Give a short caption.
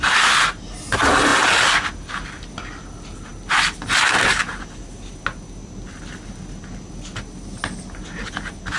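Five short rubbing and scraping noises as fingers wipe excess thin superglue off laser-cut MDF wagon frames around the fitted ball races.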